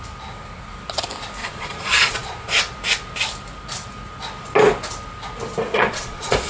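Small plastic acrylic powder jars being handled and set down: soft rustling and scattered clicks, with one sharper click about four seconds in.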